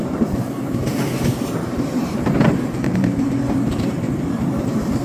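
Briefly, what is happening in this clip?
Hydraulic excavator's diesel engine running steadily, with scattered clanks and knocks throughout.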